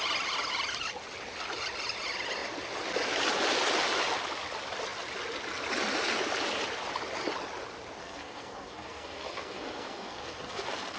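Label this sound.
waves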